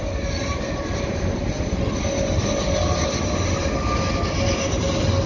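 Freight cars (covered hoppers and tank cars) rolling slowly past on the rails: a steady rumble of wheels on track, with a faint steady whine above it.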